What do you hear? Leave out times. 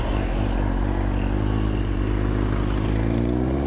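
Suzuki GSX-S750's 750 cc inline-four engine running under way.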